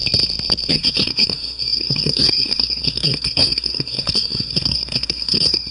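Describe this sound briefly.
Oceanic triggerfish and parrotfish biting and scraping live coral from coral rock as they feed, recorded underwater. It is a dense, uneven crackle of rasping clicks, like striking a match on sandpaper, over a steady high hiss.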